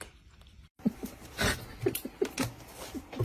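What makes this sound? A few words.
desk tapping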